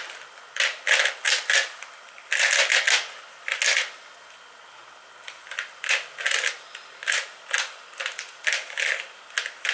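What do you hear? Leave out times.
A 3x3 plastic Rubik's Cube being turned by hand, its layers clicking as they snap round. The clicks come in quick runs of several turns.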